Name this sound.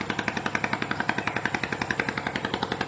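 rooster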